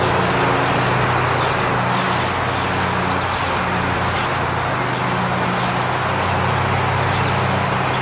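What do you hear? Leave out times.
Outdoor ambience: short high-pitched chirps of small birds scattered throughout, over a steady low droning hum and an even background hiss.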